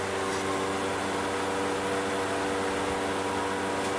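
Steady electrical hum of running machinery: a constant buzz of several even tones over a light hiss. A few faint ticks come near the start and again near the end.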